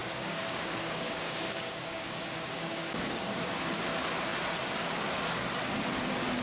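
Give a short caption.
Heavy rain falling steadily on leafy trees, an even, dense hiss with no breaks.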